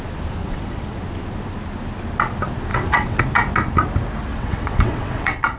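Sharp clicks and knocks from the armature of a ZY1020 48 V 1,000 W brushed motor being worked by hand inside its steel can of permanent magnets. There are about a dozen irregular clicks, starting about halfway through and ending just before the end.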